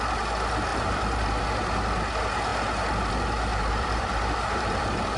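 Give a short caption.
Engines driving a sand barge's pumps run steadily under the rush of water and sand slurry from the pump hoses.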